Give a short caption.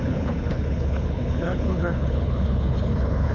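Heavy construction machinery running steadily, a continuous low engine rumble with a few sharp knocks.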